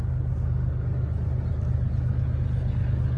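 Steady low engine rumble, even throughout with no change in pitch or level.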